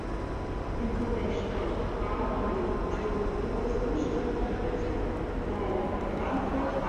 Frankfurt (Main) Hauptbahnhof, Gleis - Gleis 21 Train to Bruessels does not drive
This is the third recording of the 21st of March 2020, the people were already told only to leave the house in urgent cases. Train connections to Amsterdam, Paris and Brussels were interrupted because of the spreading of the corona virus. Thus the anouncment is audible that the train at 12:29 is cancelled. The recording is made on the platform where the train should have left on this quiet friday...